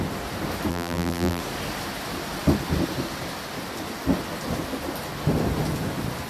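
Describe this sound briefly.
Thunder rolling over steady rain.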